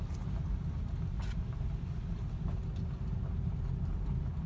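Jeep driving on a gravel road, heard from inside the cabin: a steady low rumble of tyres on gravel and engine, with a couple of faint clicks.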